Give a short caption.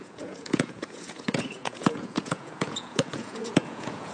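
Basketball dribbled on an outdoor asphalt court.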